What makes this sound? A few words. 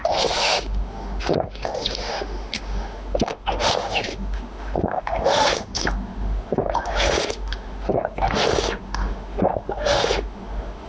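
slurping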